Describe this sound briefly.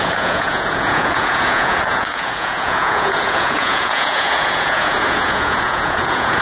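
Ice hockey play on a rink: skate blades hissing and scraping on the ice, with sharp clacks of sticks and puck scattered throughout.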